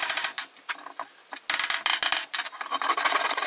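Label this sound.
hand saw, router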